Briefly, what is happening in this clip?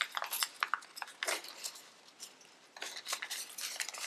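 Tissue-foil origami paper crinkling and rustling as it is folded and creased by hand, in uneven crackles that come and go.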